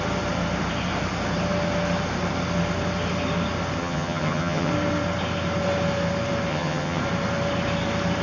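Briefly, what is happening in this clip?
Steady drone of a large LPG tanker's engines and onboard machinery as it moves past.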